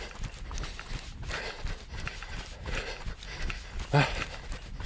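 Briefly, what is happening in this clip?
A man breathing heavily and out of breath after jogging, in repeated loud breaths.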